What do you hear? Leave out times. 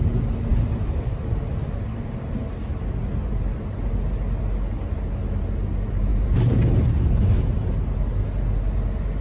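Mercedes-Benz O500RS 1836 bus on the move, its rear-mounted straight-six diesel and the road giving a steady low rumble.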